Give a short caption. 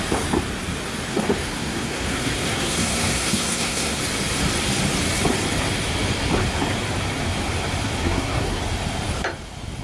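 Steam-hauled train of passenger coaches running past: a steady rolling rumble of the wheels on the rails, with steam hiss.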